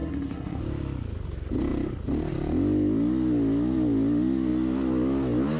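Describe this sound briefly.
GPX 450 four-stroke dirt bike engine revving up and down as it is ridden.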